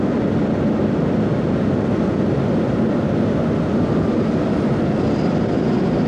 Soundscapes > Urban
St Nazaire-Industrial Bulk Port crane genereal
ambiance, boat, bulk, crane, dock, docks, engine, field-recording, harbour, industrial, industrie, port, Saint-Nazaire, ship, unload, work